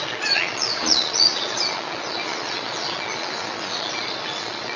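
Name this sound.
birds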